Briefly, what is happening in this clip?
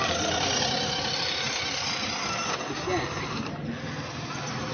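Toy remote-control monster trucks driving over rough concrete, their small electric motors and gears running steadily.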